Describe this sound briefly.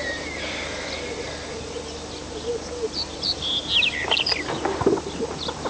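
Chickens clucking with high, short bird chirps.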